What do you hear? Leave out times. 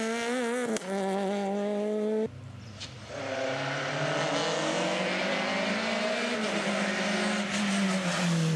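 Peugeot 208 rally car's engine revving hard, its pitch climbing and dropping again and again through gear changes on a rally stage, heard in several short cut-together roadside passes.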